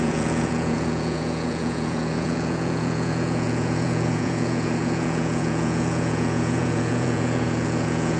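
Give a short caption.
Diesel engine of a 1983 Kubota G6200 riding mower, fitted with a homemade small turbocharger, running steadily as the mower drives across the lawn.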